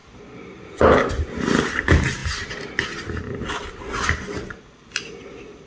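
Handling noise from a small intercom unit being taken out of its cardboard box and insert: a knock about a second in, then scattered clicks and rustles, and one short sharp click near the end.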